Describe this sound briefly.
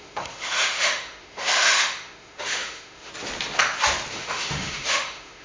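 Steel plastering trowel scraping wet plaster across a wall.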